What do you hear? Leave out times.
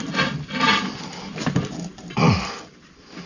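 Steel tire irons clanking and scraping against a steel wheel rim and the mounting stand's centre post as a stiff tractor tire bead is pried over the rim, with irregular sharp metal knocks. Hard breathing from the effort runs between the knocks.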